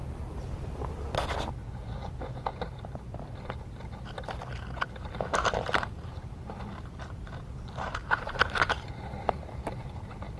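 Irregular crunching and crackling of footsteps on dry leaf litter and twigs, with a few clusters of louder crunches.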